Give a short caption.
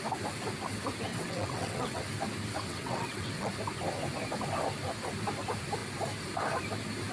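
Free-range chickens clucking softly in quick, short notes as they forage, with a few faint high chick peeps.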